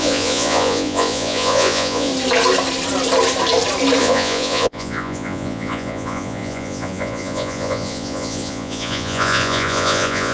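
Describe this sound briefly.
Water running and splashing into a kitchen sink as cloudy rice-rinse water is poured out of a rice cooker's inner pot.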